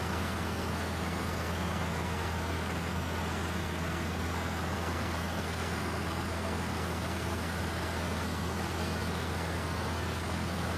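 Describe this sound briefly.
Steady engine drone inside the cabin of an aircraft in flight, a loud low hum that does not change.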